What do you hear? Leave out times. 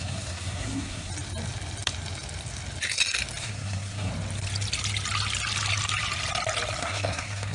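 Tamarind water poured through a plastic strainer into a steel pot.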